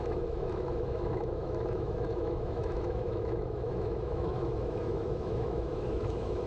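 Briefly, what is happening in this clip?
Steady rumble of a road bike rolling along asphalt, picked up through a handlebar-mounted camera: tyre and road vibration.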